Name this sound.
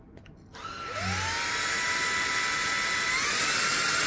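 vacuum cleaner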